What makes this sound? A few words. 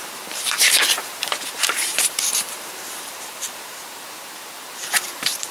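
paper booklet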